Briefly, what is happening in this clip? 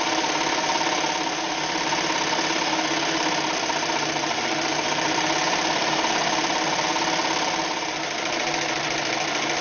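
Singer 316G electric sewing machine running steadily at speed, sewing decorative zigzag and pattern stitches through fabric.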